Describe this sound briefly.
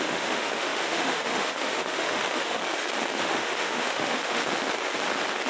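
Heavy rain falling steadily.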